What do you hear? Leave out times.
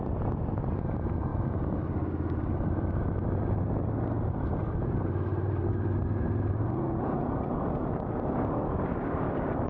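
Homemade off-road buggy's engine running under throttle while driving over sand and dirt, its note rising and falling several times, with wind rushing on the microphone.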